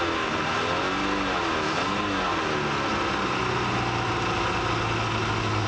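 Mercruiser sterndrive engine being revved with the throttle, its pitch rising and falling several times, then holding a steady speed from about three and a half seconds in.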